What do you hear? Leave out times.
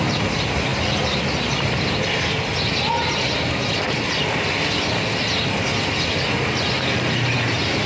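Steady outdoor background noise with a low rumble like distant traffic and a few faint bird chirps now and then.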